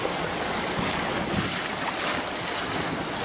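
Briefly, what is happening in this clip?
Wind buffeting the microphone over the rush of water around a boat under way on choppy sea, a steady loud noise.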